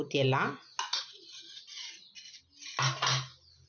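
A sharp clink of stainless steel on steel about a second in, then faint soft sounds of thick curd being poured and scraped from a steel bowl onto rice.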